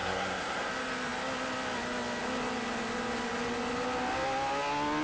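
Racing motorcycle engine heard from a camera mounted on the bike, with wind rush: the revs sag slightly while the bike is held leaned over through a corner, then rise as the throttle opens, stepping up sharply near the end.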